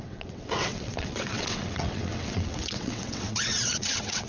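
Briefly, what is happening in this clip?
Handling noises inside a parked car as a laptop is got out and opened: scattered scrapes, rustles and sharp clicks.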